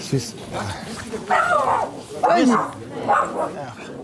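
Pomeranian whimpering in several short, high whines that rise and fall in pitch, starting about one and a half seconds in. The whimpering comes from seeing a man she knows.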